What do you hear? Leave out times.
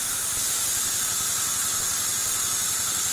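Sawmill band saw running and ripping white teak (gmelina) planks lengthwise into boards: a loud, steady machine noise with a high-pitched hiss.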